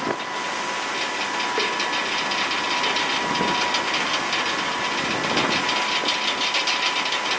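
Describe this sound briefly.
Passenger ferry under way at sea: the ship's engines run steadily with a thin, steady whine, over the rushing hiss of the churning wake.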